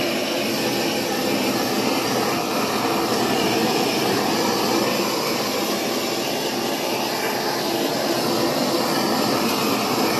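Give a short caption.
Handheld gas torch on a cylinder burning with a steady hissing rush of flame, played over wet acrylic pour paint to pop the bubbles and bring up cells.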